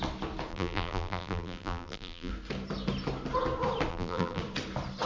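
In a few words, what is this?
footsteps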